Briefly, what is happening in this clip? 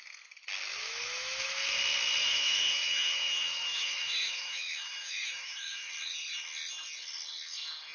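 Angle grinder with a flap disc grinding the bevel into a car-spring steel knife blade: a steady motor whine under a harsh grinding hiss.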